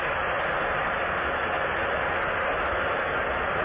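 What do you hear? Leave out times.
Anar (flower-pot fountain) firework spraying sparks with a loud, steady hiss.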